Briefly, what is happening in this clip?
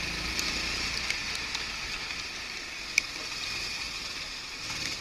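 Go-kart running on a wet track, heard from an onboard camera: a steady rush of wind and tyre spray full of crackling drops, with the kart's engine faintly rising and falling in pitch as it speeds up and slows for the corners.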